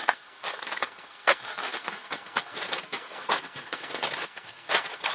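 Snow and ice crunching and crackling in irregular, uneven bursts, with a few sharper cracks among them.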